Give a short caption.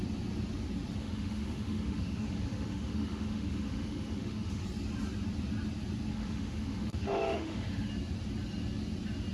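Steady low rumble of a Tri-Rail passenger coach rolling along the track, heard from inside the car.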